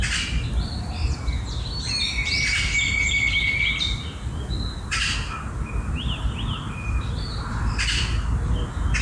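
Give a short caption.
Birds singing and calling in a park's trees, many short chirps and calls overlapping.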